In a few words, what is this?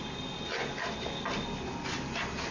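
spatula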